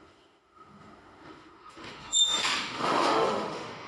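Sliding window sash pushed by hand along its track. It gives a sharp, high squeak about two seconds in, then a scraping rumble of about a second as it slides.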